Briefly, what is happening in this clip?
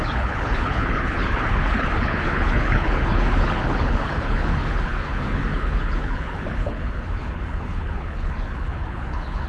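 Steady outdoor street ambience, a constant low hum and hiss, with birds calling faintly now and then.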